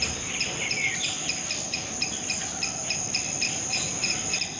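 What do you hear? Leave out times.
A steady, high-pitched insect chorus with a fast, even pulsing trill.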